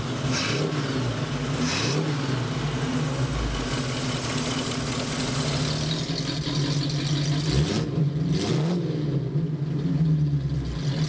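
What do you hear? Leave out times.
Small-block 350 Chevy V8 with a four-barrel carburettor running, revved several times so its pitch rises and falls.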